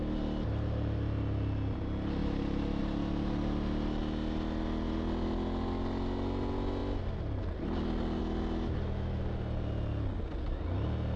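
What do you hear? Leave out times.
Aprilia Tuareg 660's parallel-twin engine under way, pulling through the gears: the revs climb and fall again several times as it shifts, the speed building.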